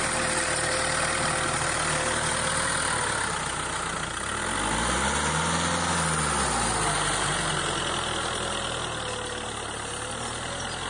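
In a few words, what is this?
tractor engine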